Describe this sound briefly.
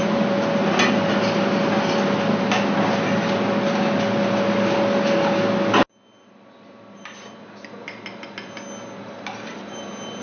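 Restaurant kitchen at work: a loud steady hum with pans and pot lids clattering on a gas range.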